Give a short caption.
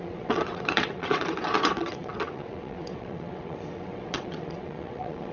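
Cordless drill motor running steadily, spinning a pencil crayon in a small handheld sharpener.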